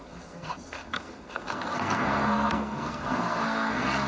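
Hard plastic clicks, with one sharp snap, as the panels of a plastic LEGO-compatible storage box are pressed together. A louder, steady low droning hum comes in about two seconds in and stops near the end.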